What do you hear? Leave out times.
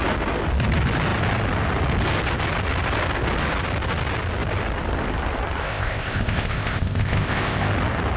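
Steady low rumble with a hiss over it, level throughout, without distinct bangs or tones.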